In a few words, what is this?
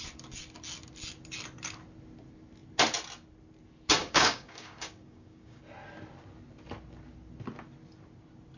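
ratchet wrench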